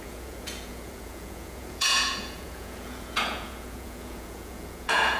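Metal serving tongs clinking against ceramic plates while food is served, each strike ringing briefly: a faint tap about half a second in, then sharp clinks about one and a half seconds in, again at three and a half, and a quick pair near the end.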